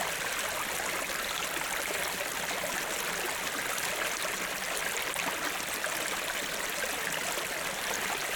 hoscheid, small stream schlänner
A second recording of the small stream Schlänner, here at a different place in the valley.
Hoscheid, kleiner Fluss Schlänner
Eine zweite Aufnahme vom kleinen Fluss Schlänner, hier an einer anderen Stelle des Tals.
Hoscheid, petit ruisseau Schlänner
Un deuxième enregistrement du petit ruisseau Schlänner, pris à un autre endroit dans la vallée.
Projekt - Klangraum Our - topographic field recordings, sound objects and social ambiences
Luxembourg